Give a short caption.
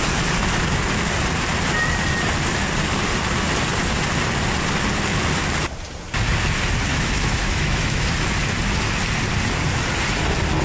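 Heavy rain pouring onto pavement as a dense, steady hiss.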